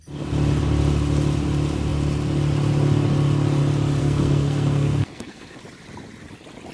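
Small outboard motor driving an inflatable dinghy across the lake, running steadily at one pitch. About four and a half seconds in it cuts off abruptly, leaving faint wind and water noise.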